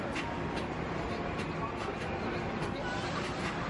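Busy city street noise: steady traffic with voices of passers-by.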